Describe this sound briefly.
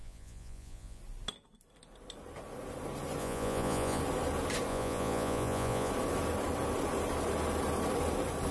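Light clinks of a ceramic bowl against a glass teapot.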